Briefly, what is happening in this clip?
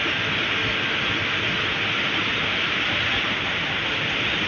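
Steady, unbroken machinery noise at a palm-oil mill during shell loading, with a strong hiss and a faint steady hum underneath.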